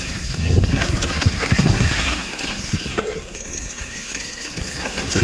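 Yeti SB4.5 mountain bike descending a rough dirt trail: the chain, drivetrain and frame rattle and clatter over the bumps, with a low wind rumble on the microphone, loudest in the first two seconds.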